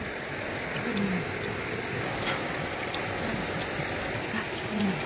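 Steady rush of a shallow river flowing over rocks, with a person chewing food and faint crunches and clicks over it.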